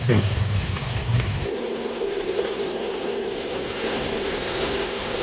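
Bacon sizzling and popping in a frying pan: a steady crackling hiss that grows louder about three and a half seconds in.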